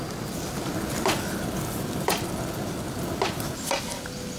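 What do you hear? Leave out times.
A knife slicing vegetables on a cutting board.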